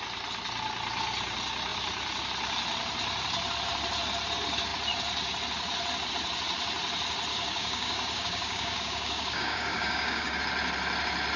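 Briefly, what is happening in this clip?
Eicher 548 tractor's diesel engine running steadily, driving a PTO-powered threshing machine whose drum turns at speed, a continuous loud mechanical running sound.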